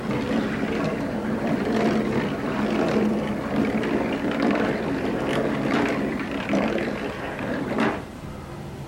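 Marbles rolling along a balsa-wood marble roller coaster's poster-board track: a steady rolling sound with a few sharp clicks.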